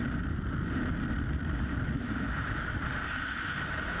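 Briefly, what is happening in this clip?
Steady loud rush of freefall wind buffeting a helmet-mounted camera's microphone during a skydive.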